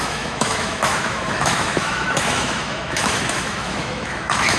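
Badminton rackets striking a shuttlecock: sharp cracks at irregular intervals, roughly one or two a second, echoing in a sports hall.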